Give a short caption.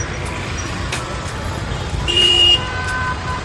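Steady low rumble of a car's engine and tyres heard from inside the cabin in slow traffic, with other vehicles' horns sounding.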